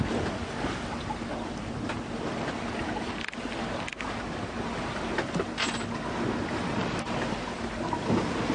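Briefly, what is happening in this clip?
Water rushing along the hull of a sailboat under way, with wind buffeting the microphone.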